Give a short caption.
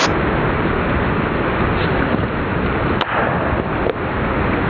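Mountain creek rushing over rocks and boulders: a steady, even rush of water.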